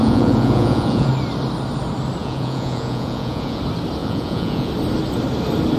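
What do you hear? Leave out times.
Diesel-electric locomotive approaching from a distance.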